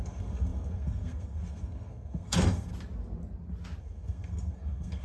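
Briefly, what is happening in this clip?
Footsteps walking along the side corridor of a railway compartment coach, scattered soft knocks over a steady low rumble.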